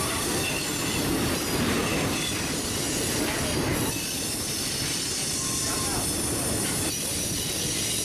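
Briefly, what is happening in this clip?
Double-stack intermodal container well cars of a freight train rolling past. Steel wheels on rail make a steady, loud rumble and clatter.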